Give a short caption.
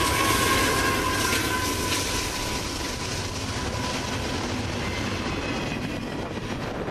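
Canadian Pacific double-stack intermodal freight train passing at speed.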